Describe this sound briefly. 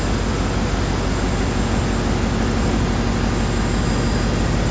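Engine-room din of a container ship's slow-speed two-stroke main diesel engine running steadily: a constant loud mix of deep rumble and hiss.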